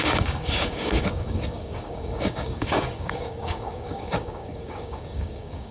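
Night insect chorus, a steady high-pitched drone, over a low background rumble, with a few sharp knocks or clicks; the loudest is about a second in.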